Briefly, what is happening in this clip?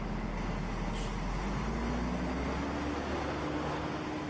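Diesel coach bus engine running close by.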